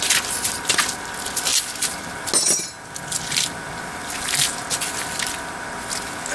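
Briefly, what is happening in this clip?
Scattered knocks, scrapes and footsteps of people moving about and handling materials.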